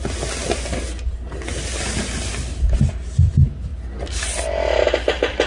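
Calligraphy brush swishing across paper in two soft strokes, then a few dull knocks, then a longer swish with light clicks.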